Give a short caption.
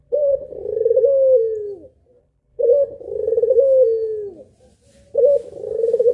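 Puter pelung, a domestic ringneck dove breed, cooing over and over.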